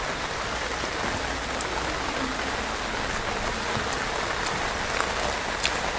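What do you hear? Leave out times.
Steady rain falling, an even hiss.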